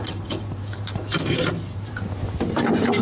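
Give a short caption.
Sticks of kindling wood being laid into a miniature steam locomotive's firebox, knocking and clattering irregularly against the wood and the metal of the firebox, with some scraping.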